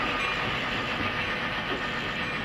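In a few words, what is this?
train horn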